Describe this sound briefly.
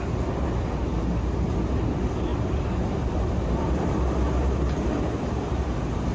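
Toei 6500 series train running, heard from inside the car.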